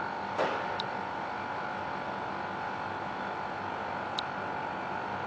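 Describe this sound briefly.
Steady mechanical hum.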